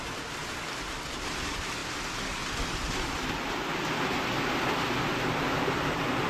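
Heavy rain falling steadily. It gets louder about halfway through as the rain starts hitting an open umbrella overhead.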